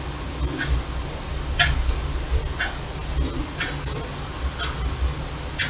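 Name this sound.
crochet hook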